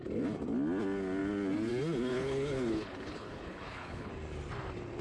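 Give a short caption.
Yamaha YZ250 two-stroke dirt bike engine under hard throttle on a motocross track.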